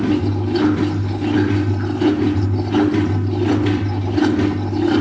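Fisher & Paykel WashSmart top-load washing machine running a spin cycle: a steady hum with a whirring tone that pulses on and off about once or twice a second, as the machine pumps out water at the start of the spin.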